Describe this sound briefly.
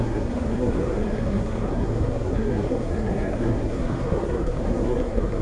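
Honda CBR250R motorcycle engine under way, heard through a loud steady rush of wind and road noise.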